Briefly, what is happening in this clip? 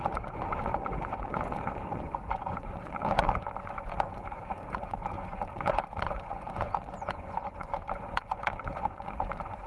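Mountain bike riding over a rough dirt trail: a steady rushing noise with frequent irregular rattles and knocks from the bumps.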